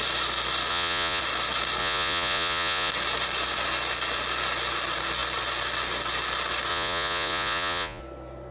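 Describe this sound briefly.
YesWelder gasless flux-core MIG welding arc with .030 flux-core wire at a wire feed speed of 420, running one long continuous bead on 1/8-inch plate.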